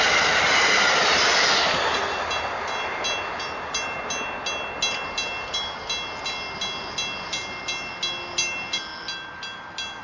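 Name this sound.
train horn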